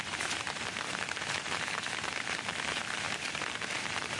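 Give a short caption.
Steady rain falling: a dense, even hiss speckled with fine pattering drops.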